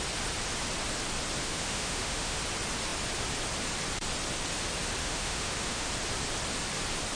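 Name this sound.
waterfall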